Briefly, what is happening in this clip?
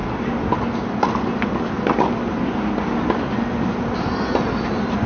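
Tennis ball bouncing on a hard court a few times as the player prepares to serve.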